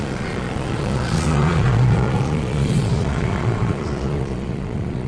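Low engine hum of a passing motor vehicle, growing louder about one and a half seconds in and easing off after.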